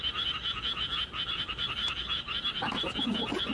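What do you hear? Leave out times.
A chorus of frogs calling in a fast, even run of pulses that goes on steadily.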